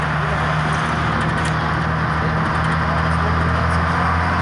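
Bus engine running steadily under way, a low drone with road noise, heard from inside the bus; it grows a little louder near the end.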